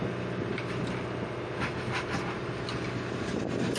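Boat engine droning steadily, with a few light clicks and knocks over it.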